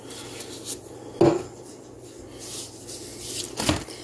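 Two sharp knocks, a loud one about one and a half seconds in and a softer one near the end, as the plastic super glue bottle is handled and set down on a wooden workbench, over a faint steady hum.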